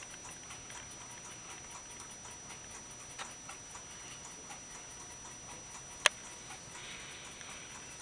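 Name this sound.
clock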